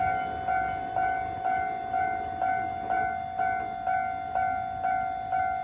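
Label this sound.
level crossing bell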